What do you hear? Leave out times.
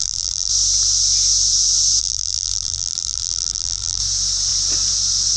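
Steady, high-pitched drone of an insect chorus, unbroken throughout, over a low steady rumble.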